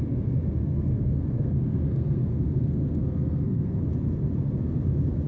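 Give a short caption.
Steady low rumble of an Airbus A321-231's IAE V2500 turbofan engines and airflow heard from inside the cabin by the wing during the climb after takeoff.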